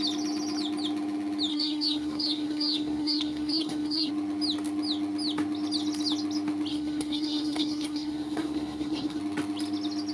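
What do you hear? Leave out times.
Several baby chicks peeping in runs of short, falling peeps.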